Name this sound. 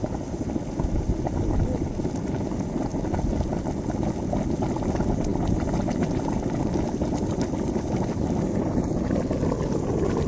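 bubbling liquid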